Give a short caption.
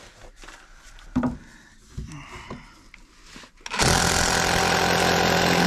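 A few knocks and scuffs.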